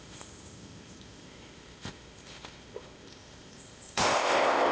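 A single shot from a Buffalo Cartridge BRG9 9mm pistol about four seconds in, a sharp crack whose report fades out slowly over the next second or two.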